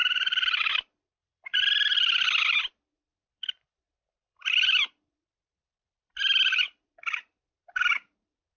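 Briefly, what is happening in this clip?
Weasel calling.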